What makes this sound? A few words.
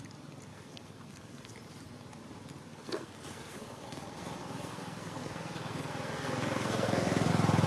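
motorbike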